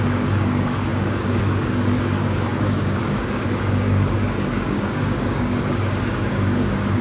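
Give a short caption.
Lasko Weather-Shield box fan with its grills off, its PSC motor running on low speed. A steady low motor hum sits under an even rush of air from the spinning blade.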